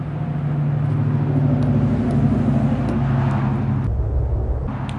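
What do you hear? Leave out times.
A car driving past on the road.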